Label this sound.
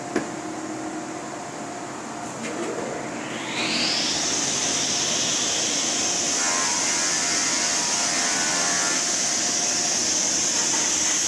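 table saw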